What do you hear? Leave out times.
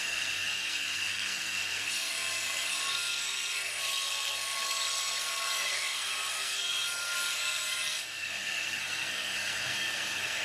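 CNC circular cold saw cutting a bundle of solid aluminium bars.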